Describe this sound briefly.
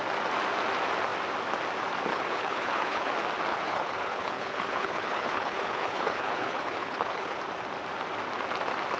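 Steady rain pattering.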